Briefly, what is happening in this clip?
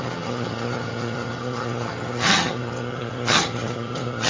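Steady electrical hum of shop machinery at the milling machine.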